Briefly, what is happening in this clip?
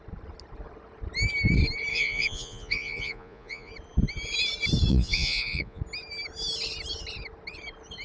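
Peregrine falcon chicks begging at feeding time with bursts of shrill, high-pitched calls, many in quick series. Dull knocks and scrapes come from the birds moving in the wooden nest box.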